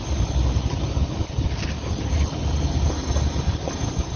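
Low, uneven rumble of wind buffeting the microphone, with no speech.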